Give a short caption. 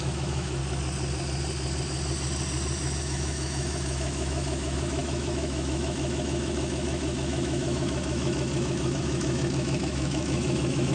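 A 1962 Oldsmobile Jetfire's turbocharged 215 aluminium V8 is running on an engine stand through open exhaust pipes.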